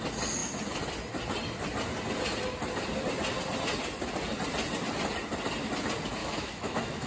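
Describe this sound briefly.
A ten-car JR West 225 series and 223 series electric train pulls out and accelerates past. The inverter-driven traction motors whine, rising in pitch, over the rumble and clack of wheels on the rail joints.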